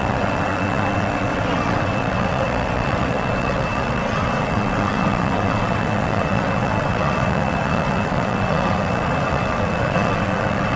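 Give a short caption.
Steady rumble of a steam-hauled passenger train rolling across a steel trestle.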